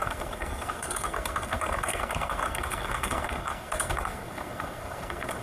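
Typing on a computer keyboard: a quick run of key clicks for about four seconds, then a short pause and a few more keystrokes near the end.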